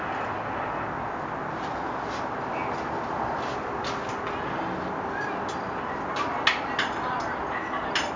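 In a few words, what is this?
welder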